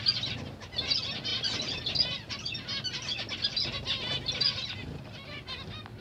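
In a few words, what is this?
zebra finch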